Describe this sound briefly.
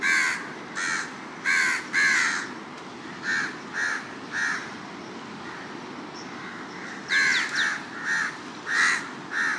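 Crows cawing: short harsh caws in repeated bouts of three to five.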